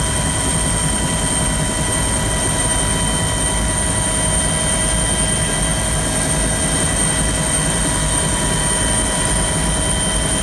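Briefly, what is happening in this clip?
Helicopter heard from inside the cabin: a steady low rotor rumble under a constant whine of several high, even tones from the turbines and gearbox, unchanged as it comes in to land on the helideck.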